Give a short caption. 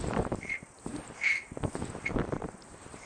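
Wind buffeting the camera microphone as a NAMI Burn-E 2 Max electric scooter rides up a parking-garage ramp, with a few brief high squeaks.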